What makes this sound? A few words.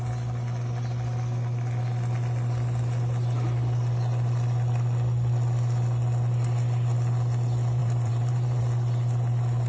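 aquarium pump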